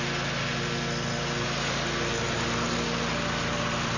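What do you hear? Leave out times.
Scag 36-inch stand-on mower with a mulching kit, its engine running steadily at mowing speed as the blades cut grass.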